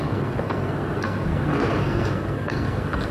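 Close-up chewing of a mouthful of soft cream-filled donut: small wet mouth clicks and smacks, irregular at about three a second, over a steady low hum.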